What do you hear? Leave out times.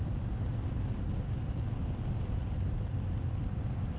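Harley-Davidson Fat Bob's V-twin engine running at a steady speed, mixed with heavy wind rush on a handlebar-mounted camera.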